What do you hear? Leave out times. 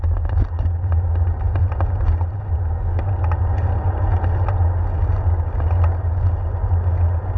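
Steady low rumble of wind buffeting a handlebar-mounted GoPro while bicycle tyres roll over brick pavers and asphalt.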